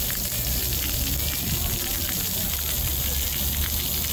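Splash-pad ground jets spraying water with a steady hiss.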